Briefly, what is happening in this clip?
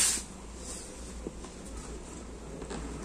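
Hands handling a cardboard jigsaw puzzle box: a brief hiss-like swish of skin sliding across the box's surface.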